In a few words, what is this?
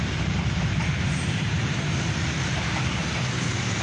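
train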